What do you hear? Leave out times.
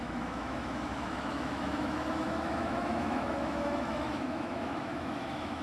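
Roadside traffic: vehicle engines running and passing, a steady hum whose pitch slowly drifts up and down.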